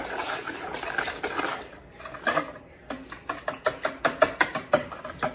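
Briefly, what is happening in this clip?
Wire whisk beating eggs in a mixing bowl.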